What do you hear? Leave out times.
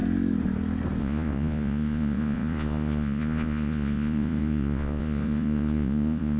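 Kawasaki 250cc dirt bike engine running hard under the rider, the revs rising and falling with throttle and gear changes.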